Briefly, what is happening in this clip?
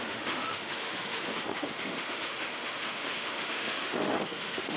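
Freight cars of a passing manifest train (tank cars, a lumber flatcar, autoracks) rolling by, a steady rumble of steel wheels on rail broken by several sharp clacks as wheelsets cross rail joints.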